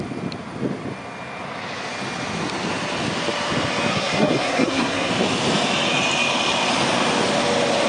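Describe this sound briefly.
Heavy diesel equipment running.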